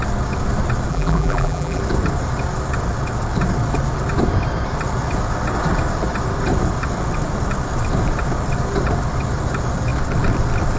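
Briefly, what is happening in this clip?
Vehicle engine running steadily with road noise, heard from inside the cab as it drives along.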